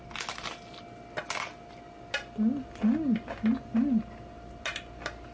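Crisp crunches of a fried corn tostada being bitten, about half a second and one and a half seconds in, then a run of short closed-mouth 'mm' hums of enjoyment that rise and fall in pitch.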